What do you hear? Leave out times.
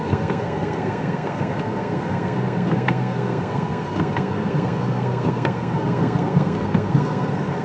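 Steady cabin drone of a car driving slowly on a snow-covered road, low engine and tyre noise with a few faint ticks. The sound cuts out for an instant late on.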